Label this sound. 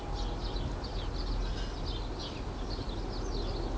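birds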